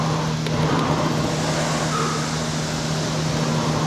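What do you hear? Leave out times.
Concept2 indoor rower's flywheel fan whirring under easy warm-down rowing, with the whoosh swelling and easing in a repeating rhythm over a steady hum.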